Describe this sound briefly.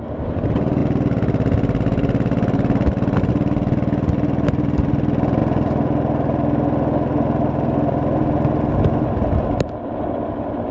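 Honda Shadow V-twin motorcycle engine running under way on the road.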